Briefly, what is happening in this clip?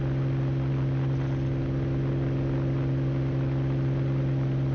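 Beechcraft Bonanza F33's six-cylinder piston engine and propeller running steadily at high power in the climb just after takeoff, an even drone with a strong low hum.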